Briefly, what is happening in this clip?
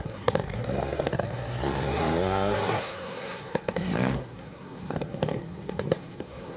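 Trials motorcycle engine revved in repeated short throttle blips.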